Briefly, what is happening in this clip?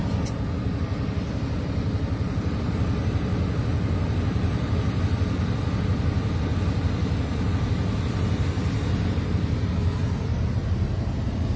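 Heavy diesel engines running steadily, a constant low drone with no change in pitch.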